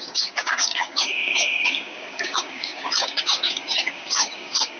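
Mouth sounds of chewing and sucking on a long strip of spicy latiao (chilli-coated Chinese gluten snack): irregular wet clicks and crackles, with a brief hissing suck a little after a second in.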